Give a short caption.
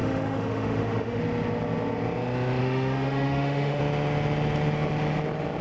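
Suzuki GSX-R750 inline-four engine running under load while riding, its note climbing in pitch and dropping back several times as the throttle is worked and gears change, over steady wind rush.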